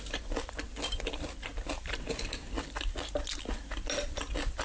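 A person chewing crunchy food with the mouth closed: a quiet, irregular run of small crunches and wet mouth clicks.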